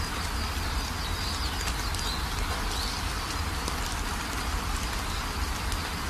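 Steady outdoor ambience: an even hiss over a low rumble, with faint high bird chirps about one and a half to two and a half seconds in.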